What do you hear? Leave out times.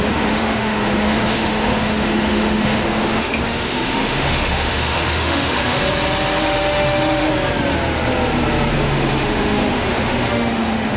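Scania N230UD double-decker bus heard from on board: its five-cylinder diesel engine rising and falling in pitch several times as the bus pulls away, eases off and picks up speed again.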